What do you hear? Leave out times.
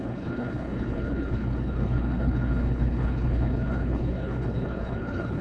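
Steady low machine hum, as of an appliance or ventilation running, with a faint steady high whine above it.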